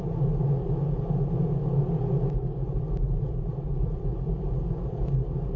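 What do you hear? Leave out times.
Steady wind rumble over a bike-mounted camera's microphone and road-bike tyres rolling on asphalt at about 22 mph, with a few faint clicks.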